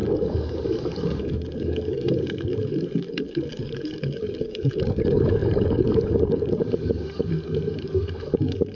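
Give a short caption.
Muffled underwater water noise heard through a camera housing.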